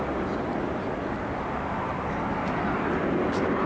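Bombardier Global 7500 business jet on final approach, its twin GE Passport turbofans giving a steady rushing jet noise that grows slightly louder near the end.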